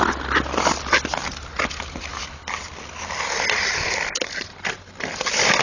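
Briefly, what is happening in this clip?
Ice hockey skates scraping across outdoor ice and a stick clicking against the puck.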